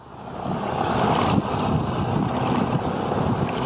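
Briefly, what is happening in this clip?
Floatplane engine and propeller running on the water.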